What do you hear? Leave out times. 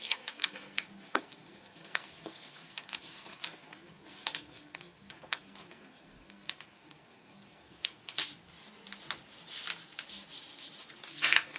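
Sheet of printer paper being handled and creased by hand: scattered soft rustles, taps and crinkles.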